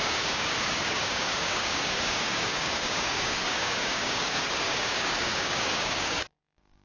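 Loud, steady static hiss from analog satellite TV audio with no signal on the channel. It cuts off abruptly about six and a half seconds in as a channel comes in, leaving near quiet.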